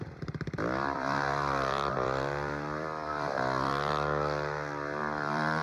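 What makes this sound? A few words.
motorcycle engine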